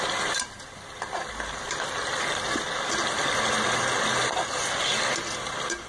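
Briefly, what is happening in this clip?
Fish curry masala sizzling and bubbling in a metal pot, with scattered sharp clicks of metal tongs against the pot as the fish pieces are turned. The sizzle drops away suddenly several times and builds back up.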